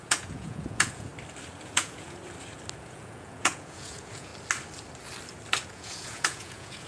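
Chopping blows into the trunk of a dead, rotting coconut palm as it is felled: about nine or ten sharp knocks, unevenly spaced, roughly one a second.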